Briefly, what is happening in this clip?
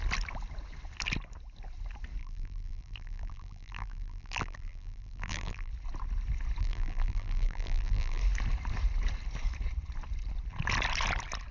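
Lake water sloshing and splashing around a swimming Dutch Shepherd, heard from a camera on its back.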